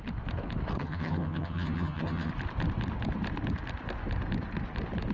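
A Yorkshire terrier trotting, its footsteps a fast, even patter of about eight clicks a second. The sound is picked up by a camera strapped to the dog, with low rumbling handling noise underneath.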